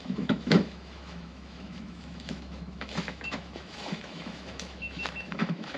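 Scattered rustling and knocks, the loudest a sharp knock about half a second in, with a few short high chirps near the middle and end.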